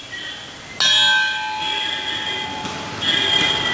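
A metal object, like a bell, struck once about a second in, ringing on with several steady tones that fade slowly.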